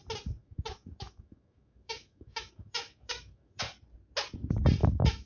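Plush squeaky snake toy squeaking again and again as a puppy chews and bites it, about a dozen short, high squeaks at roughly two a second, with dull thumps from the toy and paws among the louder squeaks near the end.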